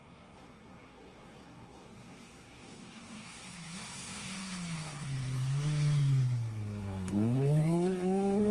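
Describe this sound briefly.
Rally car engine approaching from a distance, growing steadily louder. Its note dips and climbs several times as it comes close.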